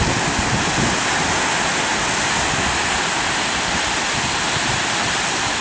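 Wind buffeting the microphone over the wash of small surf on the beach, a steady rushing noise with uneven low gusts.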